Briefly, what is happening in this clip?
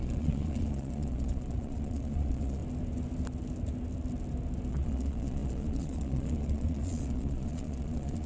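Steady road and tyre noise inside a moving car's cabin, with a constant low hum.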